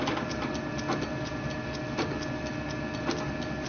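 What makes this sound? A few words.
lathe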